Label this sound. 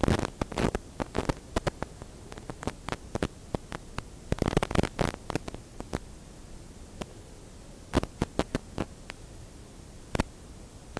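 radio static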